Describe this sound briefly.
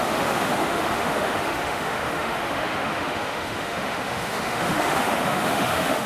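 Small ocean waves breaking and washing up a sandy beach: a steady rush of surf.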